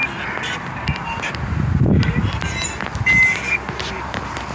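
Footsteps on a pavement, mixed with scattered clicks and knocks of handling, and a short, louder low rumble about two seconds in.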